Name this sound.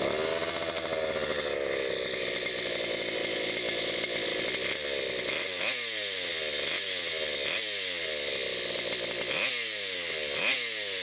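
scooter engine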